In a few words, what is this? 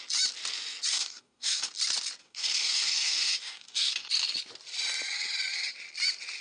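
robot motor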